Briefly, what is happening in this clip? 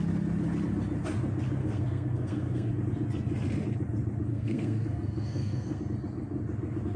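A motor vehicle's engine running with a steady low hum.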